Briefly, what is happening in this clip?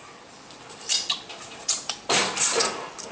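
Close-up mouth sounds of someone eating: scattered lip smacks and small chewing clicks.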